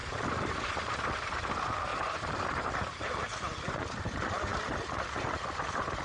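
A vehicle's engine running as it drives along, under a steady rushing noise.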